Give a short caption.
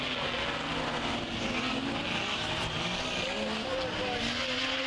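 Several speedway saloon race cars running hard on a dirt oval. Their engine notes overlap and rise and fall as the cars accelerate and ease off through the bends, a continuous loud racket.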